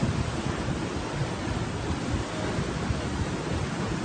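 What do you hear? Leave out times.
Heavy ocean surf breaking and churning white water washing over a seaside rock pool, a steady unbroken wash of water noise. Wind buffets the microphone underneath.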